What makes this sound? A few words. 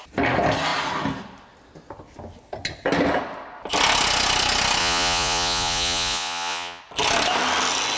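impact wrench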